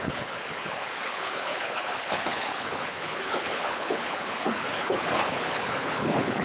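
Steady wind and water noise on open water, with scattered short knocks or splashes.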